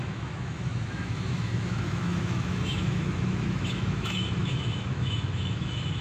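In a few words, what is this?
diesel locomotive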